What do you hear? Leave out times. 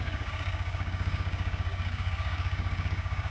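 Yamaha MT-15's 155 cc single-cylinder engine idling steadily through its stock exhaust.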